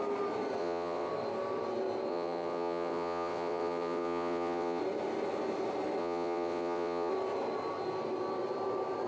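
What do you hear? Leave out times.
Kirby Heritage II upright vacuum cleaner running with its Rug Renovator shampoo attachment as it is worked across carpet: a loud, steady motor whine whose pitch wavers slightly as the machine is pushed and pulled.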